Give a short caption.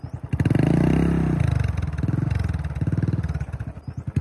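Royal Enfield motorcycle engine chugging along in low gear on a rough dirt track, with bursts of throttle as it climbs over ruts.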